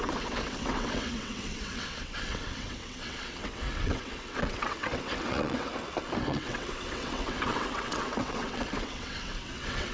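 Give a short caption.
Mountain bike rolling down a dirt singletrack: tyres running over the rough ground, the bike rattling and knocking over bumps, and wind rushing on the microphone.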